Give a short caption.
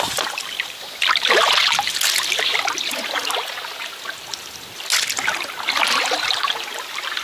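Small boat being rowed slowly.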